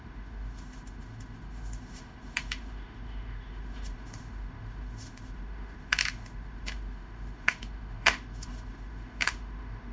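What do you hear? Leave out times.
Hard-boiled eggshells being cracked and peeled by hand: scattered sharp crackles and clicks.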